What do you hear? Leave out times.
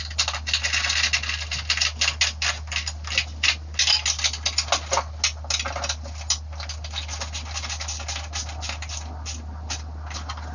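Ratchet wrench clicking and metal clinking as the strut tower brace's mounting nuts on the strut tower are worked by hand.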